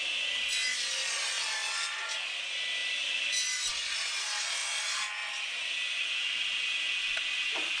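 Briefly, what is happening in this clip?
Electric log saw running.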